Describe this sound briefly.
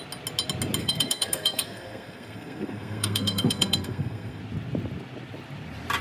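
Chipping hammer rapidly tapping slag off fresh weld beads on a steel axle shaft.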